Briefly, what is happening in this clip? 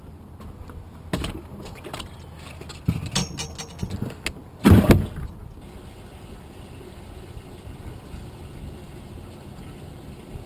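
Clicks, knocks and rattles of gear being handled in a small fishing boat as a caught crappie is dealt with.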